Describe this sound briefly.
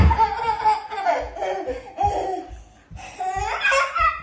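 A toddler laughing in repeated bursts of giggles and belly laughs.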